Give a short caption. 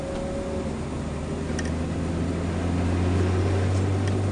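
Turbocharged RB inline-six of a Nissan 300ZX running at low revs, heard inside the cabin as a steady low drone.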